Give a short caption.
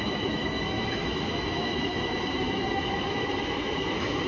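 Bombardier metro train running at the platform: a dense rumble under steady high electric whines, with a thinner motor whine rising in pitch as the train gathers speed.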